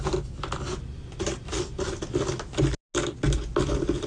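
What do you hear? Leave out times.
Jigsaw puzzle pieces with a 3D-effect finish being sifted, picked up and pressed into place in a puzzle tray: an irregular run of light clicks, taps and scratches over a low steady hum.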